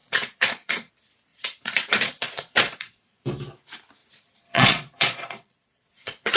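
Oracle cards being shuffled and handled: an irregular run of short clicks and slaps, the loudest a little under five seconds in.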